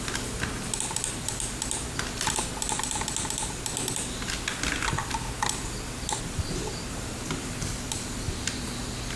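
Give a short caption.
Computer mouse and keyboard clicking irregularly, often in quick runs, over a faint steady low hum.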